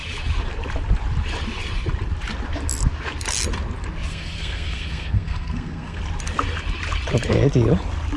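Wind buffeting the microphone over a spinning reel being cranked as a hooked fish is played in.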